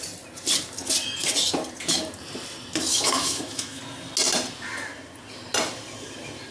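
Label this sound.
spatula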